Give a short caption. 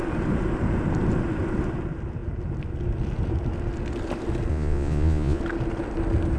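Ninebot Max G30P electric kick scooter under way.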